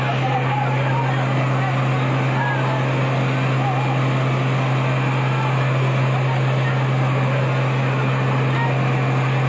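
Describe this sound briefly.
A fire truck's engine running at a steady speed with a loud, unchanging low drone. Over it, a crowd of people shout and call to one another.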